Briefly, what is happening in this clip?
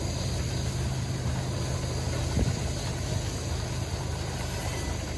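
Freight train running by: a steady, unbroken rumble and rattle of the rolling cars on the rails.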